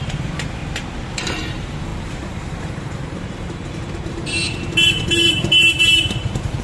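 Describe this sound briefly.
Steady low rumble of road traffic.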